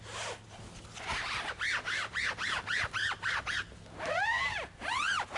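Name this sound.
applicator pad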